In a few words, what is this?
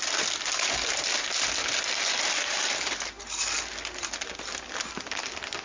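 food packet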